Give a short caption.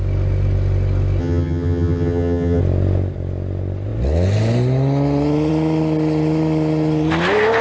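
Audi RS5's 2.9-litre twin-turbo V6 engine.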